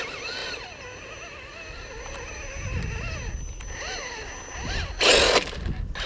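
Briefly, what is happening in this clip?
Axial RR10 Bomber RC rock crawler with a Tekin Pro4 HD brushless motor crawling slowly up a shingled ramp: a faint wavering electric motor and gear whine with tyres scrabbling. A few times a loud, brief scrape or knock stands out as the chassis and tyres grind over the ramp.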